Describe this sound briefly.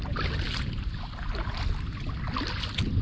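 Kayak paddling: the paddle blades dip and splash in the water, with many small irregular splashes and drips over a steady low rumble.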